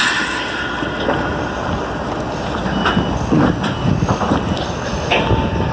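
Outdoor background noise with wind rumbling on a phone microphone, swelling briefly at the start, and a few faint knocks.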